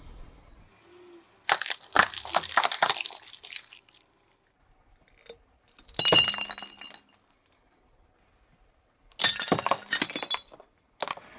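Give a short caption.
A car tyre rolling over and crushing plastic and rubber toys: about seven separate bursts of crunching, cracking and popping with short pauses between them.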